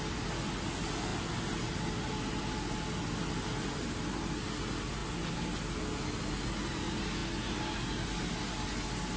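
Aluminium dross cooling machinery running: a steady mechanical rush with a faint low hum, and a brief louder hiss near the end.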